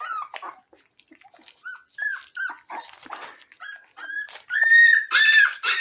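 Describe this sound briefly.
Young puppies whining and squealing in short, high-pitched cries while they eat, with wet smacking sounds mixed in. The cries come in bouts.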